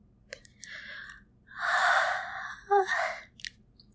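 A woman breathing out in soft, breathy sighs close to the microphone, three in a row with the middle one the longest and loudest. There is a brief voiced "mm" about two and a half seconds in and a few small clicks between the breaths.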